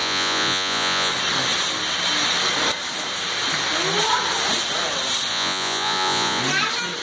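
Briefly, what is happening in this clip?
Steady rush and splash of falling water from an exhibit waterfall.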